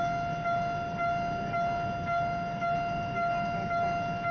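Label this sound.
crossing bell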